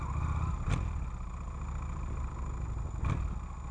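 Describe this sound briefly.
Motorcycle engine running under way, picked up by a camera mounted on the bike, its note wavering a little.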